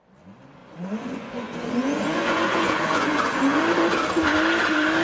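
Car engine accelerating: it fades in, its pitch climbs over the first two seconds and then holds roughly steady, with a thin high whine above it.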